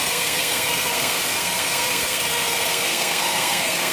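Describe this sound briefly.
Band sawmill blade cutting lengthwise through a wadang (bayur, Pterospermum javanicum) log: a loud, steady, continuous sawing noise.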